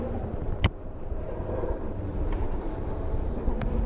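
Wind buffeting a helmet-mounted GoPro while riding an electric bike on the road, a heavy steady rumble with road and traffic noise under it. A sharp click or knock comes about a second in.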